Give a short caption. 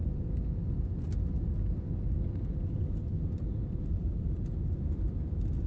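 Steady noise of jet engines and rushing air inside an airliner's cabin on final approach for landing, with a thin steady hum over the low rumble.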